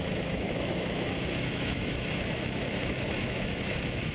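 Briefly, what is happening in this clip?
Ducati Multistrada 1200S's L-twin engine running steadily at cruising speed through the bends, heard from a GoPro mounted on the bike, with wind rushing over the camera.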